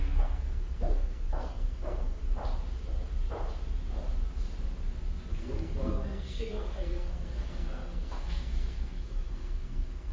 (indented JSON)
{
  "title": "cologne, mainzerstrasse-ubierring, buchhandlung",
  "date": "2008-09-02 17:28:00",
  "description": "mittags in der buchhandlucng, schritte auf steinboden, blättern von bücherseiten, gespräche des personals\nsoundmap nrw - social ambiences - sound in public spaces - in & outdoor nearfield recordings",
  "latitude": "50.92",
  "longitude": "6.96",
  "altitude": "52",
  "timezone": "Europe/Berlin"
}